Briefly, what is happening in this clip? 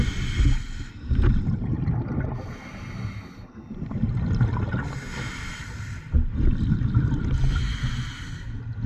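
A scuba diver breathing through a regulator underwater.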